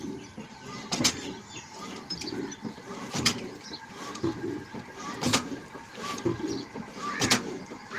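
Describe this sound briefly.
Old Ruston Hornsby diesel engine being turned over slowly by hand before starting.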